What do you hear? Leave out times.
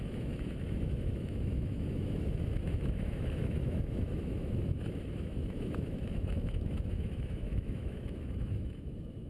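Wind buffeting a helmet-mounted camera's microphone, together with mountain-bike tyres rolling fast over a gravel road.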